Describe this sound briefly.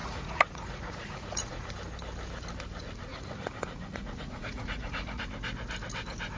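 Siberian husky panting close by with its mouth open, the breaths coming in a quick, even rhythm. A few sharp clicks stand out.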